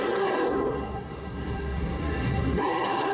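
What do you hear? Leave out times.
Diesel locomotive's multi-note air horn sounding three long blasts as the train approaches and passes.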